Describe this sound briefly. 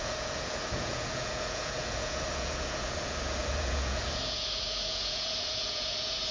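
TIG welding arc running steadily on carbon steel pipe during the cap pass: a steady hiss with an even hum through it. The hiss changes character abruptly several times.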